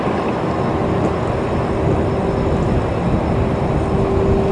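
Steady low engine rumble of dockside machinery, with a droning hum that grows louder in the last second or so.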